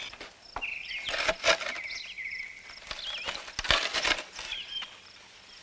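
Birds chirping and trilling in short repeated calls, over scattered footsteps and wooden knocks as a wooden chair is carried and set down on the ground.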